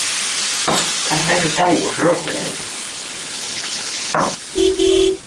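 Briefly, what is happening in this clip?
Stir-fried food sizzling in a wok as a metal spatula scrapes it out onto a plate, with a few sharp clicks of the spatula.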